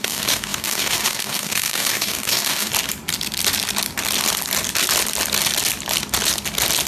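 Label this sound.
plastic bag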